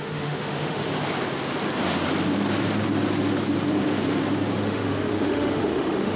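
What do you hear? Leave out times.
Outboard-powered motorboats running fast through choppy inlet waves: a steady outboard engine drone under the loud rush and slap of water and spray. The engine note shifts a few times as one boat after another runs past.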